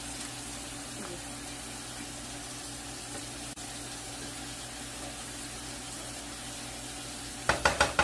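Pot of spiced water bubbling on the stove, a steady hiss with a low hum under it. Near the end a white slotted spatula stirs it, knocking quickly against the pot about eight times in under a second.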